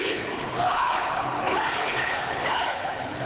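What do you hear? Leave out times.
A crowd of protesters shouting and chanting, many raised voices overlapping without a break, in a large indoor mall atrium.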